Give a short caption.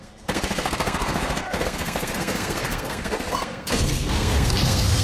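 Rapid automatic rifle fire, several guns at once in long bursts.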